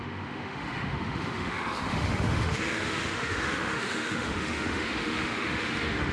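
A pack of Bandolero race cars' small engines buzzing past under green-flag acceleration. The sound swells about half a second in, and the engine notes rise and fall in pitch as the cars go by.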